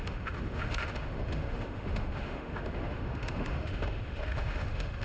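Mountain bike rattling and clattering over a rough forest trail on a descent, with many sharp, irregular clicks. Under it runs a steady low rumble of wind buffeting the microphone.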